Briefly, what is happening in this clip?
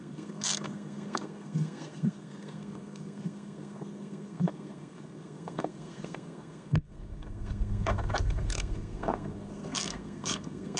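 Hand ratchet clicking in short runs while undoing the bolts that hold an ignition coil pack on an engine.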